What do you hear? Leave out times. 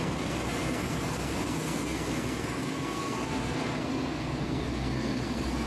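Passenger train running at speed on the main line, a steady loud rumble of wheels on rails, as it meets an oncoming train, KA Turangga, on the other track.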